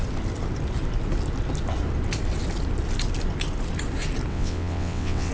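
Two people eating rice and duck meat with their hands: chewing and scattered small clicks of fingers working food on paper plates, over a steady low hum.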